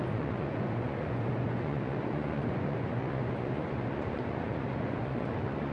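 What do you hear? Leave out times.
Steady machinery roar of the Hoover Dam hydroelectric power plant, with a constant low electrical hum under it.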